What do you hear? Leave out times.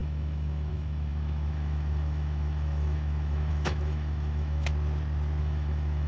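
Compact excavator's diesel engine running steadily.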